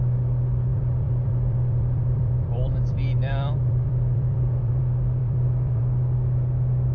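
Toyota 4Runner's 4.0-litre V6 heard from inside the cabin, pulling steadily at high revs under trailer load on a hill climb after a downshift: a loud, even drone with road noise.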